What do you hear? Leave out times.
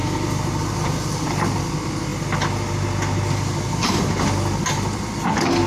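JCB 3DX backhoe loader's diesel engine running steadily under digging load, as the backhoe bucket works a trench in soil.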